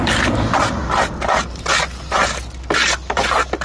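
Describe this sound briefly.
Soft rubbing and scraping as a gloved hand smears wet mud plaster onto a wall.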